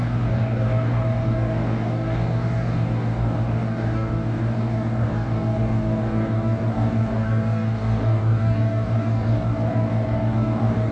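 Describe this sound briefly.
A machine running with a steady low hum and a faint regular throb.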